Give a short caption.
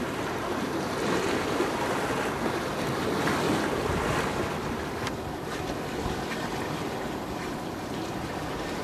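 Steady wind buffeting the microphone over the rush of water, heard from a moving boat out on a lake.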